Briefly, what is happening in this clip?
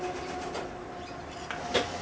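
Fabric rustling and being shifted about by hand, with scattered light clicks and knocks.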